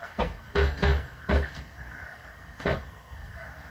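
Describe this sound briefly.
Wild turkeys pecking at a glass patio door: sharp taps and knocks on the glass in irregular clusters, often two or three in quick succession.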